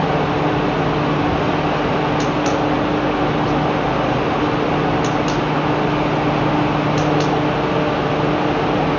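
Orison bladeless ceiling fan running steadily: an even rush of air with a faint low motor hum. A few pairs of light clicks come about two, five and seven seconds in.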